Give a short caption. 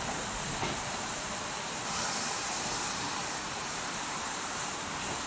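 GWR 0-6-0 pannier tank steam locomotive standing with its train, steam hissing softly.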